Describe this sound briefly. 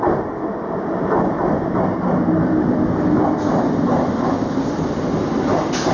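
Electric multiple unit (EMU) suburban train running in alongside the platform, its wheels clicking over the rail joints in a quick, uneven clickety-clack as the coaches pass.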